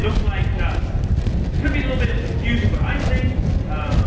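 Indistinct voices talking in short snatches over a steady low rumble.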